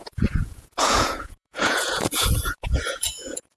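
Heavy breathing: a man puffing and sighing out several breaths in a row, catching his breath after a tough set of seated cable rows. Near the end there is a short metallic clink from the weight-stack pin being moved.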